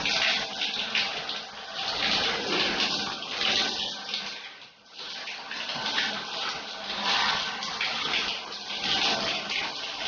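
Handheld shower spraying water over a person and onto the tiled walls and floor: a splashing hiss that swells and fades, falling away near the end.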